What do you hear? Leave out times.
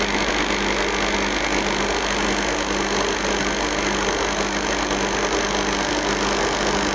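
Aquarium air pump running with a steady hum that pulses evenly, over a constant hiss.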